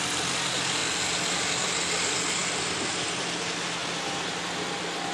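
Steady rumbling whirr of H0 model trains running on the layout, mixed with a constant low hum of the exhibition hall.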